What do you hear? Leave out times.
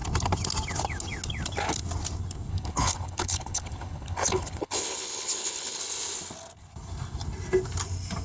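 Long-handled 3/8-inch drive ratchet clicking in irregular strokes as it backs out a 14 mm starter motor mounting bolt, with sharp metal clinks.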